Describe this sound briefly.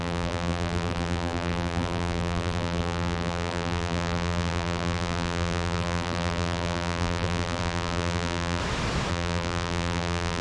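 Waterfall plunging into a rocky pool, with creek water rushing over stones: a steady, unbroken rush of water.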